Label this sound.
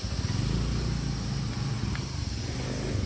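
motorcycle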